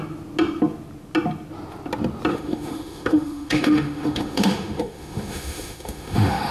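Adjustable spanner working the back nut of a toilet cistern's float valve loose: irregular sharp clicks and taps of the tool on the fitting, with a short scuffle near the end.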